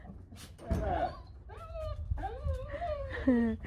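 Golden retriever whining and whimpering, several drawn-out rising and falling whines, the loudest near the end. There is a low thump about a second in.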